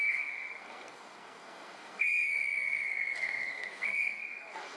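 A whistle blown in three blasts at one high pitch: a short blast at the start, a long held blast of nearly two seconds from about two seconds in, and a shorter one near the end.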